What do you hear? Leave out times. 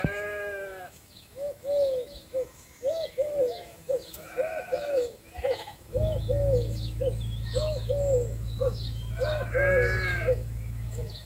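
Sheep bleating in a field, quiet and distant.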